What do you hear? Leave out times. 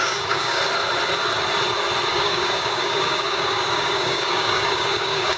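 Wood lathe running steadily with a turning tool cutting a thin spindle, a continuous hum and whine under the scraping of the cut.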